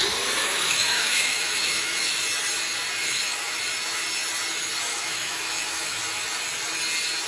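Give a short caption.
Handheld angle grinder with an abrasive disc grinding one side of a steel backing strap clean down to bare metal for welding.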